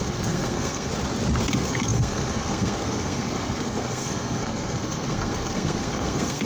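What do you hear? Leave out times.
Heavy rain falling on a car's roof and windscreen, heard from inside the cabin: a steady hiss with scattered sharper taps and knocks.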